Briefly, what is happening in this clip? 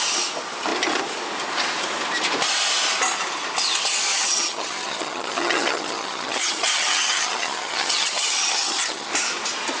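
Automatic shrink-wrapping and carton packaging machinery for welding-wire spools running: a steady hissing machine noise with irregular clanks and knocks.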